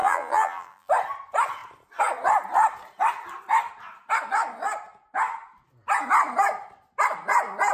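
Yorkshire terrier barking over and over, about two sharp barks a second, some coming in quick clusters. This is reactive barking at a visitor arriving; it is really loud and normally goes on for about 15 minutes.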